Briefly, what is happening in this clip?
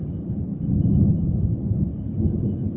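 Rolling thunder.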